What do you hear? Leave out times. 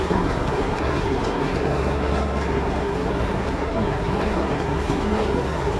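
Inside a 1994 TMC RTS transit bus with a Detroit Diesel Series 50 engine and Allison VR-731 automatic transmission: steady engine and road noise.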